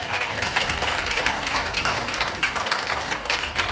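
Ringside audience applauding: many hands clapping steadily.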